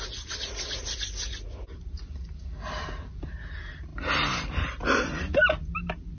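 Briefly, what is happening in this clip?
A few sharp clicks, like a flip-top cap on a small hand-sanitizer bottle.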